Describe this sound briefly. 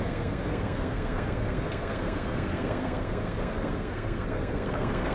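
Steady engine and road noise of a vehicle driving.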